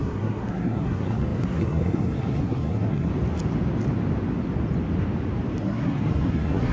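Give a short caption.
Ocean surf on a sandy beach: a steady low rumble of breaking waves, rising and falling slightly without any clear breaks.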